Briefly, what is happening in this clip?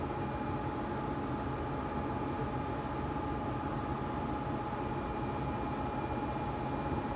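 Steady electrical hum and whine of 500 kV DC substation equipment: several steady high tones over a continuous low noise, unchanging throughout, with a few faint short chirps.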